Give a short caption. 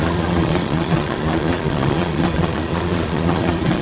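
Freight train of loaded aggregate-rock hopper cars rolling past, a steady noise of wheels on rails that slowly grows quieter.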